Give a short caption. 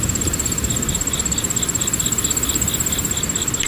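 A thin, high-pitched insect trill, steady and rapidly pulsing.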